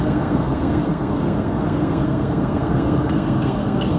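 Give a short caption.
Steady low mechanical hum and hiss of room noise, with a few faint short scratches of a marker drawing on a whiteboard.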